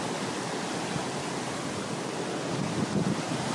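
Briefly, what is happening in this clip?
Floodwater from an overflowing river rushing over a road: a steady, even rush of fast-moving water.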